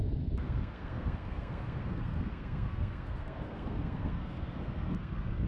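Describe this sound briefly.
Wind buffeting the camera microphone in uneven gusts, over a steady wash of shallow sea water.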